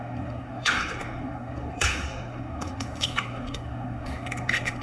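Eggs being cracked into a glass measuring cup: a sharp knock about two seconds in as a shell is rapped, with lighter clicks and crackles of eggshell being broken and pulled apart.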